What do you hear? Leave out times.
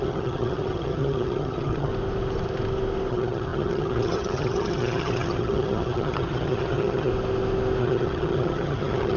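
Electric boat drive running steadily while the boat cruises slowly, a constant hum-like tone over a steady rush of water and air noise.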